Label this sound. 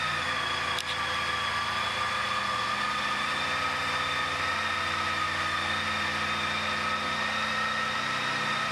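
motorcycle engine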